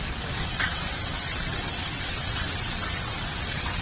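Steady rushing outdoor background noise with a low rumble underneath and no distinct event.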